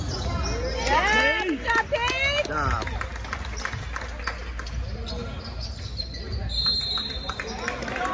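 Basketball game sounds in a gym: a ball bouncing on the hardwood floor, with shouting voices about a second in and a short, high, steady tone near the end.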